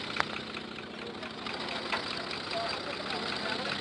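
Engine idling steadily with an even, rapid clatter; a sharp click about half a second in and another about two seconds in.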